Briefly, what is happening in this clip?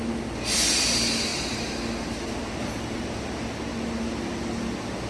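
Tobu 10000 series electric train running, heard from inside the car.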